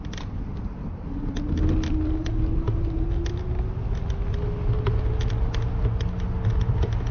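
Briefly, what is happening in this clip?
Outdoor ambience dominated by low wind rumble and handling noise on a moving camera, with many small clicks and rattles.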